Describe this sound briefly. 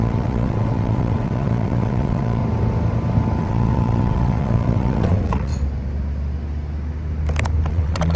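Trane XR14 3-ton heat pump outdoor unit running in cooling mode: the Alliance scroll compressor and condenser fan hum steadily with a faint whine.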